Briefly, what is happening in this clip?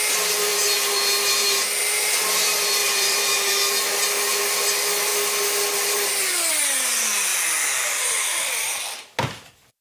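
Black & Decker power file (a narrow belt sander) running steadily while sanding paint off the metal case around a terminal, to get bare metal for a good connection.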